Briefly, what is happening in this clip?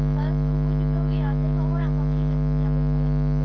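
Loud, steady electrical mains hum with many buzzing overtones, unchanging throughout and drowning out faint speech underneath.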